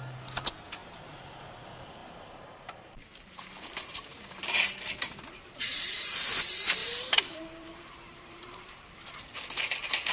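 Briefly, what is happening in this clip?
Sharp clicks and knocks of small hard plastic and metal parts being handled and fitted together.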